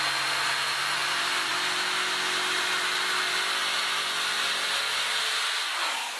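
Corded electric jigsaw cutting a circle out of 9 mm MDF board: a steady saw noise at an even level, easing off slightly near the end as the blade comes out of the cut.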